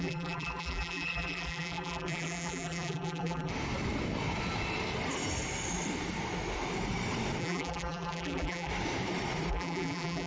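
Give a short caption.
Deutsche Bahn ICE high-speed train rolling out along the platform.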